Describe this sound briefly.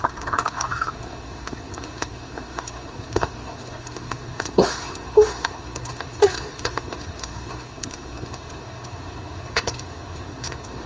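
A metal camp kettle and a steel mug being handled.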